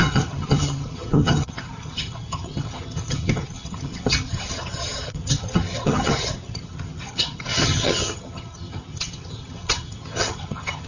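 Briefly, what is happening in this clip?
Eating sounds of a person eating rice and curry by hand: chewing and lip smacking, with wet squishing as fingers mix rice and gravy on a steel plate. Irregular clicks and taps come throughout.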